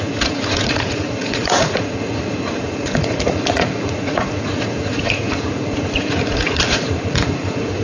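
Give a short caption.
A budgerigar bathing in a shallow tub of water among wet romaine lettuce leaves: irregular small splashes and pattering droplets with crinkling of the leaves. A faint steady hum runs underneath.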